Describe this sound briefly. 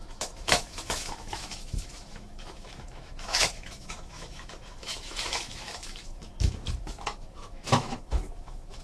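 Clear cellophane wrapper being torn and crinkled off a small cardboard trading-card box, with irregular crackles, rustles and light taps as the box is handled and opened.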